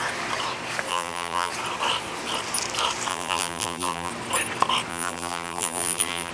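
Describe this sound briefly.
French bulldog chewing and gnawing a wooden stick: irregular crunches and clicks.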